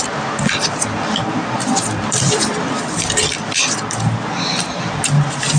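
Tarot cards being handled on the table: a few faint, sharp card clicks and snaps, the clearest about a second in and again near four seconds, over quiet room noise.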